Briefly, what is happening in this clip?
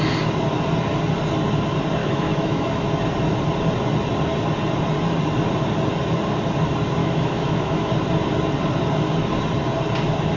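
Steady indoor background hum with a few constant tones in it, and no distinct event: room tone.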